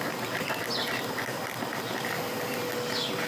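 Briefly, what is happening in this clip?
Plastic squeeze bottle of glue being pressed as a bead is laid around a subwoofer cone: faint, irregular crackling and ticking, with a few short squeaks that fall in pitch.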